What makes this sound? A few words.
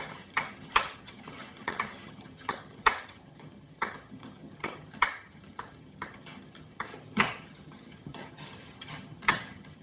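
clicks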